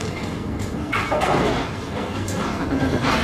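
Indistinct voices and brief noisy sounds from a small group of people in a room, with a short burst about a second in.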